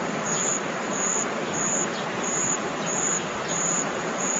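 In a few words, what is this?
insect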